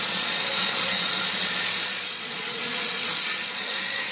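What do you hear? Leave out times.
Pieces of wood knocked and set down on a table saw top.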